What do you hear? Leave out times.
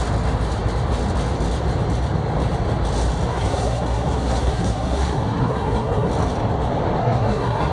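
Subway train running through a tunnel: a loud, steady rumble of the cars on the rails that never lets up.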